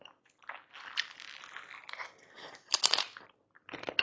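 Close-miked chewing of a mouthful of tahu gimbal with bean sprouts and cabbage: a run of crisp crunches, the loudest about three seconds in.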